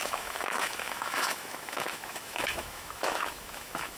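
A hiker's footsteps on a rocky dirt trail, six crunching steps at an even walking pace, about two-thirds of a second apart.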